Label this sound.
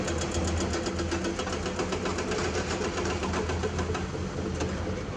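dump truck engine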